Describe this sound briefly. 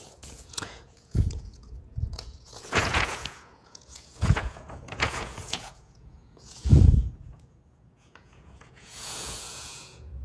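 Pages of a thick paperback textbook being leafed through.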